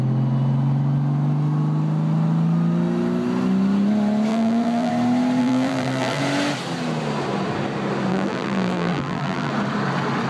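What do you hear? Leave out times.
Turbocharged Nissan RB30 straight-six in an S30 Datsun Z, with a Garrett GTX3582R turbo on a T3 0.82 hot side, heard from inside the cabin as it pulls hard.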